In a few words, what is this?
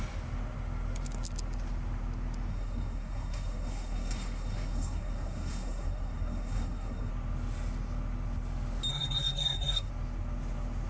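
excavator engine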